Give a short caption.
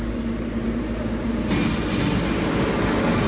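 Roadside traffic noise: a steady low engine rumble.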